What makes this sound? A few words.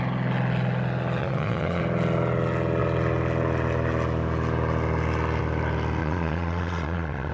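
light aircraft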